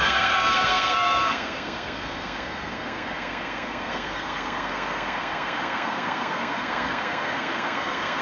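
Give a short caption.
Level-crossing warning bells ringing with a steady pulse while a Metrovalencia electric train pulls away with a falling motor whine.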